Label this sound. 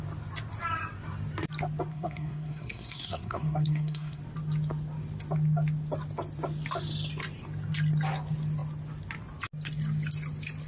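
chicken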